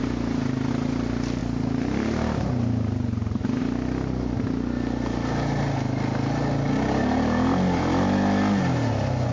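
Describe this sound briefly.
Quad (ATV) engine running under load on a rough trail, its revs rising and falling over and over as the throttle is opened and eased, heard from on board.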